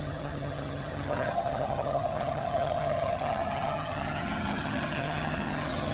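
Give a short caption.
Modified tractor's diesel engine revving up.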